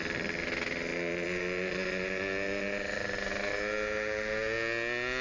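Yamaha RX-King's two-stroke single-cylinder engine and exhaust running under way, a steady note whose pitch rises slowly, with a short break in the note near the end.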